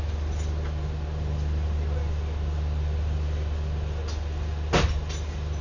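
Steady low hum inside an air-conditioned train coach, with one sharp knock a little after four and a half seconds in and a few faint clicks.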